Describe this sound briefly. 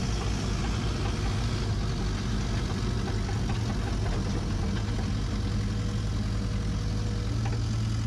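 An engine idling steadily at an even speed, with a steady higher whine above its low running note.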